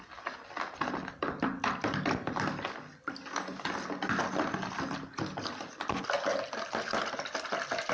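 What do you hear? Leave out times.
Wire whisk beating a thin liquid mixture of milk, oil, egg and yeast in a plastic bowl, clicking quickly against the bowl's side.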